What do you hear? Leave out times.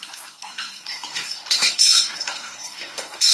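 Scattered sharp knocks and clicks, about a dozen at irregular intervals, as plastic water pipes and their fittings are handled and adjusted by hand against a tiled wall. A faint steady hiss runs underneath.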